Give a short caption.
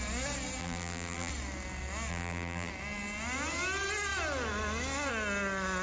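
A radio-controlled Subaru Impreza rally car's small nitro engine revving up and down as it is driven, its pitch rising and falling over and over.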